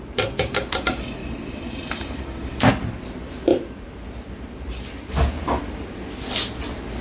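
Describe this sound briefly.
Electric blender motor running, whirring basil leaves with water and oil into an emulsified basil mayonnaise.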